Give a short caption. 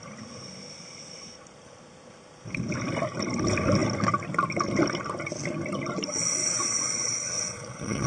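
Scuba diver breathing through a regulator, heard through the camera's underwater housing: a short hiss on each inhale.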